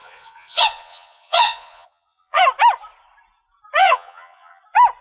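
Swan honking: a run of short honks, several in close pairs, each rising then falling in pitch.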